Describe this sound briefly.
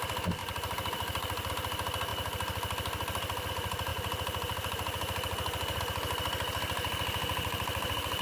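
Honda FES 125 scooter engine running with its belt-drive cover off, the pulleys spinning in the open. It revs up with a rising whine, holds.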